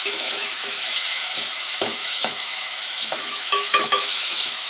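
Tomatoes, onions and ginger-garlic paste frying in ghee in a metal pot with a steady sizzle, while a metal spoon stirs the masala and scrapes and clinks against the pot at irregular intervals.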